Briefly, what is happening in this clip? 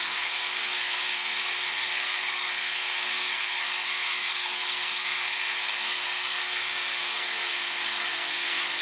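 Work Sharp Ken Onion Edition belt sharpener running steadily, its motor's even whine under the hiss of a steel chisel ground against the abrasive belt.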